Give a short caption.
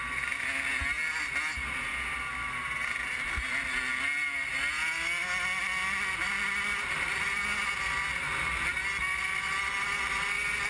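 Kawasaki KX100's two-stroke single-cylinder engine running hard under way, its revs rising and falling repeatedly as the throttle works, with steady wind rush over the microphone.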